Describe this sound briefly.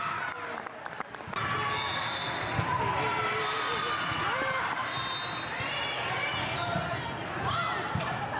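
Indoor volleyball game: many overlapping voices of players and spectators, with the thuds of the ball being hit and landing on the court.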